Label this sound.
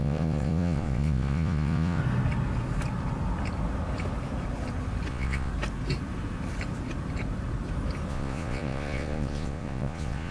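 chewing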